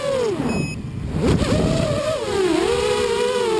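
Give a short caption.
FPV quadcopter's electric motors and propellers whining, the pitch rising and falling with the throttle.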